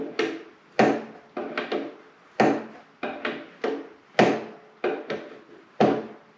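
Hand wrench working a motorcycle's rear axle nut loose: an uneven run of short metallic clacks, about two a second, each ringing briefly.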